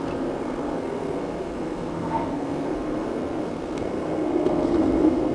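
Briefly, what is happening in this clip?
A steady, low rumbling background noise, with a small child's short high vocalisations over it a few times.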